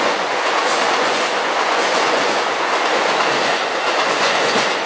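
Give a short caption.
Electric commuter trains running through the station tracks, wheels clacking on the rails.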